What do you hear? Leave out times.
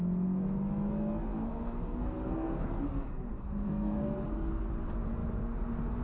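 Honda S2000's four-cylinder engine heard from inside the open-top cabin on track, with wind rush.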